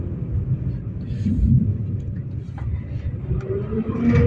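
71-911E "City Star" tram running slowly, with a low rumble and knocks from wheels and body and a short hiss about one and a half seconds in. About three and a half seconds in, the traction motors' whine starts and rises in pitch as the tram accelerates.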